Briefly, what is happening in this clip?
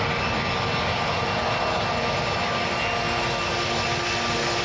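Jet engines of a four-engined Boeing 747-400 airliner on landing approach.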